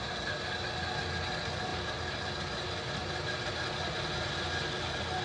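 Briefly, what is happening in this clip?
Dayton horizontal metal-cutting band saw running, its blade cutting through aluminum T-slot extrusion with a steady whine.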